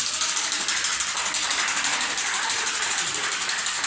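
A hand-swung ratchet noisemaker (matraca) rattled without a break: a fast, even clatter of clicks.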